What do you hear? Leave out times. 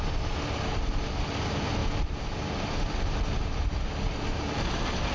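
A 36-ton beet cart's chain floor conveyor and cleaning rollers running: loud, steady machinery noise.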